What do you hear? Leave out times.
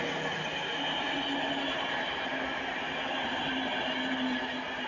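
Passenger coaches rolling past on the rails.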